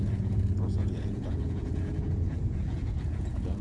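Steady low drone of a coach bus's engine and road noise, heard from inside the passenger cabin while the bus drives along.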